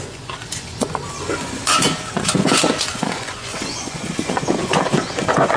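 Light knocks and clatter of vegetables being picked up and shifted on a metal tray, with a couple of short animal calls in the background.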